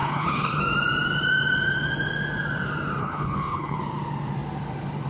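A siren wailing faintly: one slow rise and fall in pitch, with the next rise starting near the end, over a steady low hum.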